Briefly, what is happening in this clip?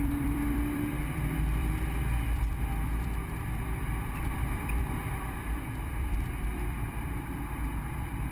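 Subaru BRZ's flat-four engine pulling hard through its automatic gearbox, heard from inside the cabin over heavy road and wind rumble.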